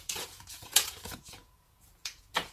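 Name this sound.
foil wrapper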